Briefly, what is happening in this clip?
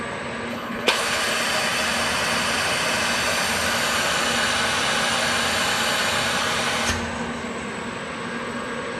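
Stamping-line machinery running with a steady hum.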